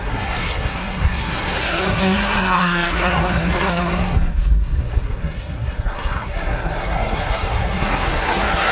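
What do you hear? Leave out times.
Small 1400cc-class rallycross hatchback engines revving hard as the cars slide through corners on wet gravel. The pitch climbs, drops at each gear change and climbs again, over the hiss of tyres on wet gravel.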